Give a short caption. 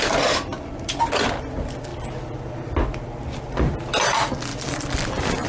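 Metal kitchen utensils and dishes clattering and knocking as a spoon is picked out from among them.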